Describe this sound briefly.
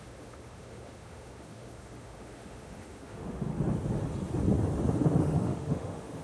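Steady rain falling.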